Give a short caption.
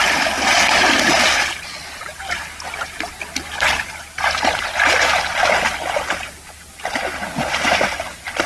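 Water splashing and sloshing around a dog wading in shallow water, in irregular surges with a few sharper splashes.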